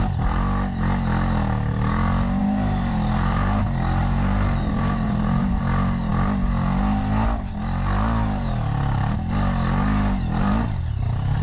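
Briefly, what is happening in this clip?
Dirt bike engine on the move over a rough trail, its pitch rising and falling as the throttle is opened and closed, with frequent knocks and clatter from the bike over roots and bumps.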